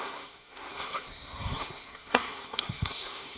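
Footsteps on a rocky forest trail strewn with dry leaves: irregular scuffs and crunches, a few sharper clicks near the end.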